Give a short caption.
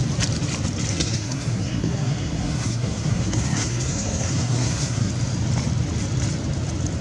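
Steady low outdoor background rumble, with scattered faint clicks through it.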